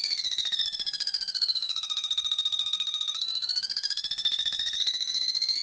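Buzzer of a homemade door-alarm circuit board sounding a loud, rapidly pulsing high-pitched beep while its pitch adjuster is turned with a screwdriver: the pitch slides down over the first two seconds, holds low for a moment, then rises back up.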